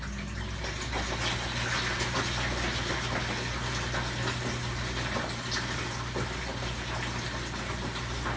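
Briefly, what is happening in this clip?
LG WT7800 top-load washer in the wash phase of a tub clean cycle: water churning in the full tub under a steady motor hum.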